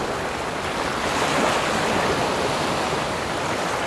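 Rushing ocean-wave sound, a steady wash of water noise that swells gently and eases.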